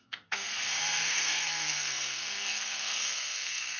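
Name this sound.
circular saw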